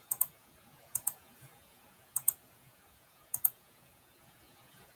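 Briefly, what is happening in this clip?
Computer mouse clicking: about six quick double clicks spaced irregularly through near silence.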